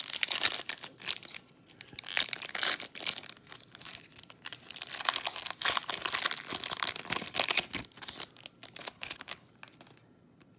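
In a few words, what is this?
card pack wrapper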